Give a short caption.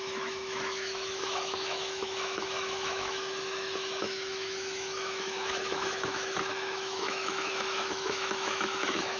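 Vacuum cleaner running with a steady motor whine and rush of air as it sucks out the inside of a canister vacuum's body.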